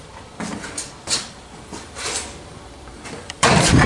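Light shuffling and small knocks, then about three and a half seconds in a sudden loud clatter of sheet metal as the cut-off cab roof of a donor pickup truck is shifted, too heavy to lift off alone.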